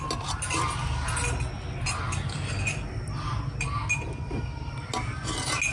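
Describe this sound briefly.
Metal serving spoon clinking and scraping against a pot and a plate as cooked rice pulao is dished out. There are scattered light clinks.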